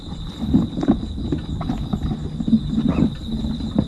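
Crickets chirping steadily, with irregular soft knocks and rustles close to the microphone from cats moving around it; the sharpest knock comes about four seconds in.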